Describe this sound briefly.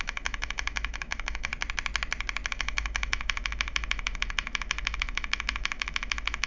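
Fast, continuous typing on a mechanical keyboard with stock linear switches in an AI03 Vega case with a polycarbonate plate and GMK keycaps.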